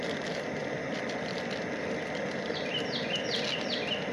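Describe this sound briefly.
Jetboil gas stove being lit.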